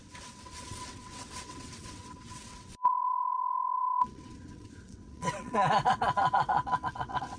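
A one-second censor bleep, a pure steady tone at about 1 kHz that replaces the audio around it and masks a spoken word. A couple of seconds later, a man's loud burst of laughter in quick repeated pulses.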